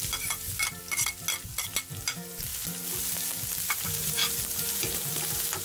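Diced onion and minced garlic sizzling in hot oil in a steel wok while a spatula stirs them, scraping and clicking against the pan. The clicks come thick in the first couple of seconds as the onion goes in, then the frying sizzle runs on steadily with only occasional taps.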